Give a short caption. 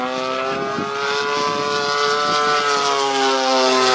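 Radio-controlled Extra 300 model plane's 55cc two-stroke gas engine and propeller running in flight, the pitch repeatedly rising and falling as it manoeuvres and passes.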